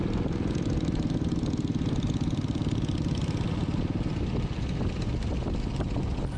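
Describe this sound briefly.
Motorcycle engine running steadily while riding along a road, with wind and road noise.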